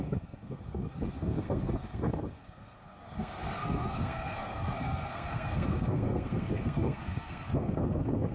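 Locomotives idling in a station yard: a low, uneven rumble, with a steady hiss joining about three seconds in.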